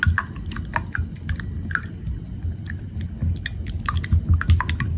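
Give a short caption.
Silicone spatula stirring a wet mix of tuna, egg and spices in a glass bowl.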